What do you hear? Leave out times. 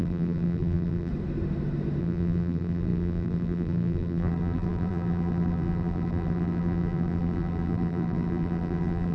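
Cabin drone of a Boeing 737-700 taxiing on the ground, its CFM56 engines at idle, with a steady low hum.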